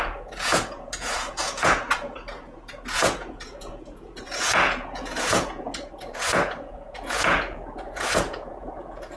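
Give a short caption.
Chef's knife chopping a carrot into chunks on a cutting board.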